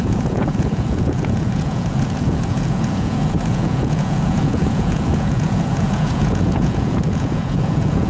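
Steady wind rush over the microphone of a camera on a moving bicycle, the rider pedalling at speed.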